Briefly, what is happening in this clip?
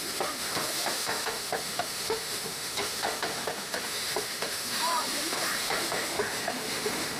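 Noodles and bean sprouts sizzling on a large shallow metal pan while a metal spatula scrapes and clacks against the pan as they are stir-fried.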